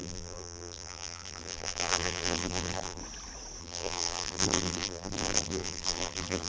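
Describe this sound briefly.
A hooked bass splashing and thrashing at the surface beside an aluminum boat during the fight, with scattered splashes and knocks.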